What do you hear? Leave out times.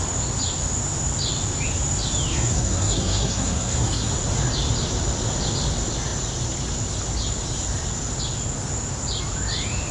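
Outdoor ambience: a steady high-pitched insect drone with scattered bird chirps and a few short rising calls over a low background rumble.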